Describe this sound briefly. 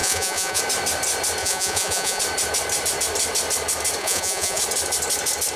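Diesel-hauled freight train running by, engines working, with a fast regular pulsing clatter.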